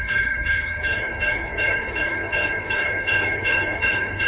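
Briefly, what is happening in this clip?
Train sound.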